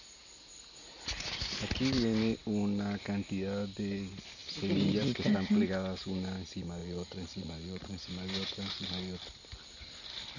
Unnamed Road, Vda. El Trebol, Puerto Guzmán, Putumayo, Colombia - Chingalé en La Sinita
LA SINITA, donde la SIlvicultura es boNITA, silvicultura regenerativa, paisaje sonoro y poética del ciclo de vida del Chingalé, desde su semilla.
April 2018